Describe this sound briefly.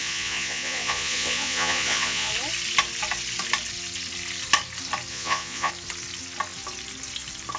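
Green chillies and curry leaves sizzling in hot oil in a steel kadai.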